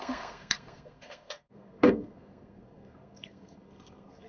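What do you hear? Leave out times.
Drink-making sounds at a cafe counter.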